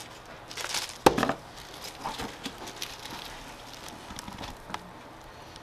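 Rustling and crinkling of a paper mailer and a small plastic bag being handled, with one sharp knock about a second in and small scattered clicks after it.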